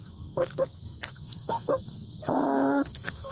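Hens pecking pellets from a plastic feeder: irregular sharp taps of beaks on feed and plastic. About two and a half seconds in there is a short, loud pitched call lasting about half a second.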